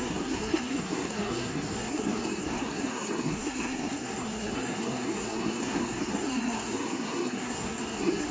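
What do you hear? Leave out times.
Canal water pouring through a narrow spillway and churning white over rocks, a steady, unbroken rushing sound.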